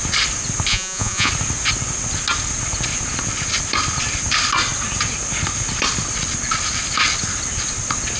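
Tennis balls struck by rackets and bouncing on a hard court during a rally: sharp pops about once a second, some much louder than others, over a steady high-pitched hiss.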